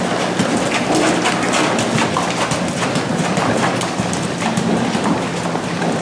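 A horse walking on the sandy footing of an indoor arena: soft, irregular hoofbeats, over a steady low hum.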